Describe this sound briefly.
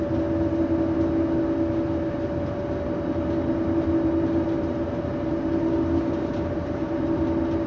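Road vehicle heard from inside while driving at steady speed.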